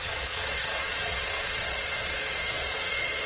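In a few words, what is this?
power drill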